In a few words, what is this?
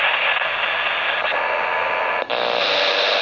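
radio receiver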